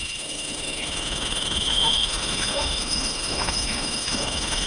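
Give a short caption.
Night chorus of insects, likely crickets or bush-crickets.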